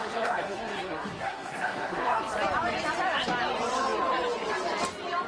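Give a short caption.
Spectators' voices chattering and calling out close by, several people talking over one another with no clear words.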